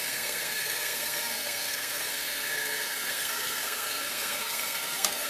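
Electric bench grinder running at steady speed, a constant whir and hiss. A single sharp click sounds about five seconds in.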